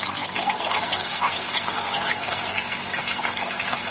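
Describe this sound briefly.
Raw chicken wings deep-frying in hot oil: a steady sizzle full of small crackles and pops.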